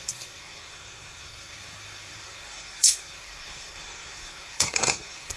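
Metal clinks of a garage door spring's steel hook and clip against perforated angle-iron hangers as the spring is hung: one sharp clink about two and a half seconds in, then a quick rattle of several clinks near the end.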